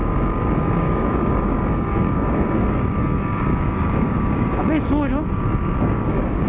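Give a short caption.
Honda CB600F Hornet's inline-four engine with an Atalla 4x1 exhaust cruising at a steady speed, its engine note holding one pitch under heavy wind noise on the helmet microphone.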